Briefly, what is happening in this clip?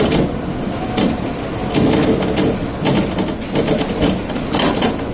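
Gondola lift cabin running along its haul cable with a steady rumble, and a series of irregular knocks and clicks as it nears and passes a pylon's roller assembly.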